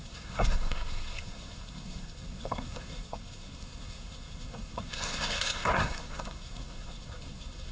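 A hooked largemouth bass thrashing and splashing at the water's surface: one loud splash about half a second in, then a longer bout of splashing a little after the middle. A few light clicks fall in between.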